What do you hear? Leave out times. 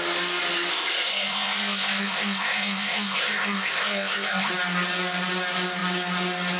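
Electric palm sander running on plywood with a steady motor hum, its pitch shifting slightly a few times.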